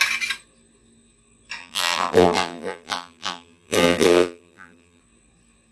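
Spoon scraping and clattering against a bowl as raw potato paste is added to semolina batter, in short bursts. Two louder knocks come about three and a half seconds in.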